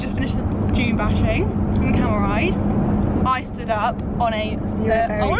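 Steady engine and road drone inside a moving car's cabin, with voices talking over it.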